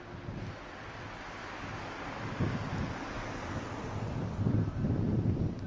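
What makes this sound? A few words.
wind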